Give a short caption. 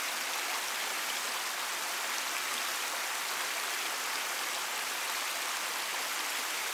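Shallow rocky stream rushing steadily over stones and small cascades.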